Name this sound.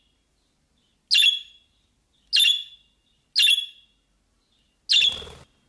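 budgie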